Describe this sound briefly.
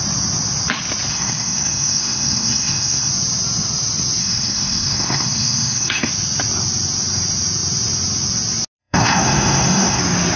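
Hand-forged double-bit axe chopping into wood.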